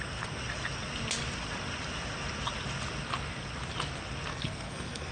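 Hands kneading and rubbing seasoning into a raw cow heart on a wooden board: soft handling noises with a few sharp clicks, the loudest about a second in.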